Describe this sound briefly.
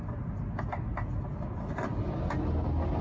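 Light, irregular clicks and taps of fingers spinning a new Mopar oil filter by hand onto its threaded mount, over a steady low rumble.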